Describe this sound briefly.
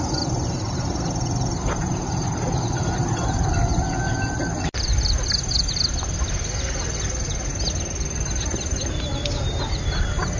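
Chickens clucking, with small birds chirping in short high runs over a low steady rumble.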